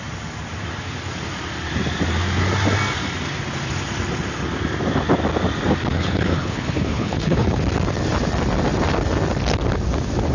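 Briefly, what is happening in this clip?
Wind buffeting the microphone on a moving motorcycle, with the engine running underneath.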